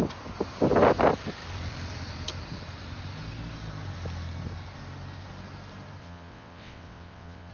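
A motor vehicle's engine running close by, a steady low hum that swells around the middle as it passes. Shortly after the start, a cluster of a few short loud sounds stands out above it.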